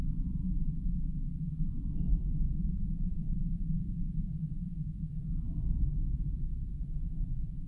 Gaižiūnai, Lithuania, fence
metallic fence between Vyzuonos botanical reserve and crossings. geophone recording, low frequencies. listening it with headphones on-the-site and seeing all crossings it reminds me some kind of deserted taiga...